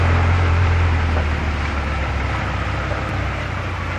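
Steady rushing of fast-flowing floodwater, with a low rumble underneath that is strongest in the first second and a half.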